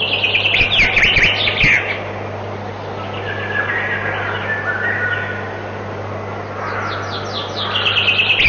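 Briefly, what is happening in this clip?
European robin singing short, high, thin phrases.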